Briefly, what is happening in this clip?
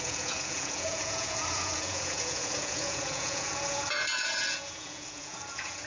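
Fish pieces sizzling in a simmering spiced curry in a pan, a steady hiss.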